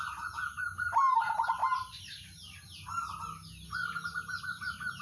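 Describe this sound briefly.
Zebra dove calling: repeated phrases of rapid staccato coos, some held on a higher note before dropping into lower rolling notes.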